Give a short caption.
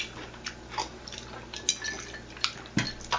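Close-up eating sounds of crispy fried chicken: scattered sharp clicks and small crunches of chewing, with light clinks of a fork on a plate and of ice in a glass of iced tea. A faint steady low hum runs underneath.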